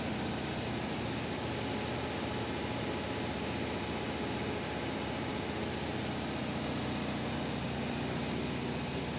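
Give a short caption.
Steady loud drone of running diesel machinery in a ship's engine room, with a thin high whine held throughout.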